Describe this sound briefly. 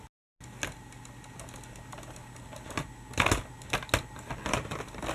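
Irregular dry clicks and knocks of plastic toy vehicles being handled and moved over Lego track.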